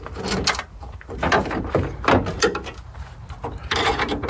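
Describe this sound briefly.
Screws being driven to fasten a cook table onto a Jeep tailgate. A few separate knocks come first.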